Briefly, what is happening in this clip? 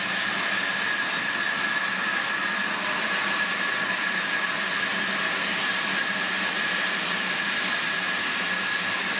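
Large log band saw running and cutting lengthwise through a big log. It makes a steady high whine over a constant hiss, with no change in pitch or level.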